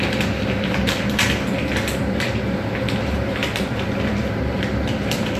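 Irregular light clicks, taps and scrapes of a toddler handling a spoon and pot while he plays at cooking, a little louder about a second in and again near the end, over a steady low hum.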